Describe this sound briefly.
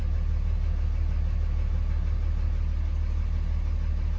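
2006 Dodge Ram's 5.9 Cummins straight-six turbo-diesel idling through its newly fitted Spelab exhaust cutout, heard from inside the cab: a steady, throaty low rumble.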